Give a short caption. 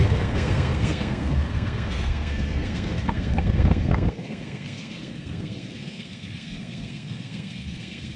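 Running noise of a moving passenger train heard at an open carriage window, a steady rumble of wheels on rails with wind on the microphone.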